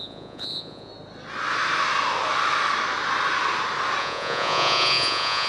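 A shrill whistle blast ends and a second short blast follows, the signal for the formation to move. Then the crowd starts applauding, a loud rushing sound that swells to a peak near the end and begins to ease.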